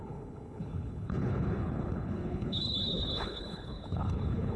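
A volleyball struck with a thud about a second in, then a referee's whistle: one steady, high blast of about two seconds, with another knock of the ball during it. The whistle is the call that stops the rally.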